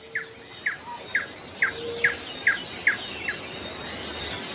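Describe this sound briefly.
Birds chirping over a steady hiss of insects.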